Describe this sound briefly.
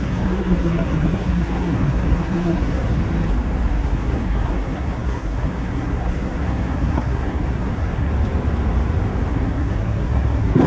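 Outdoor background rumble picked up by a camcorder's built-in microphone, steady and low.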